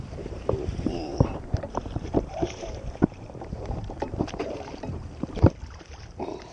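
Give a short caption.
Choppy water lapping and splashing close to the microphone, with wind buffeting the mic and scattered short, sharp knocks.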